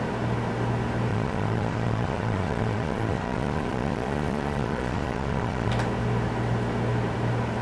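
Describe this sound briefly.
Steady low hum from a motor or electrical appliance.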